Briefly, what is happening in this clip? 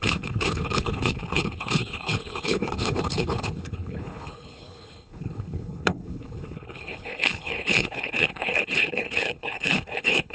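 Barnacle growth being scraped off a boat's keel underwater, in rapid rasping strokes.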